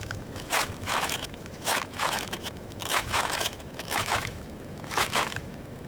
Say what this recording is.
Sound effects > Objects / House appliances
Bolsa plastico mojada Honduras
La Tigra was the first national park in Honduras (established in 1980) and provides over 30% of the drinking water for Tegucigalpa.
plastic, park, wet, bag, Honduras, PERCUSIVE